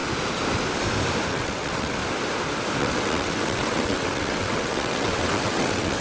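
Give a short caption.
Sea surf washing and breaking over shoreline rocks, with wind buffeting the microphone.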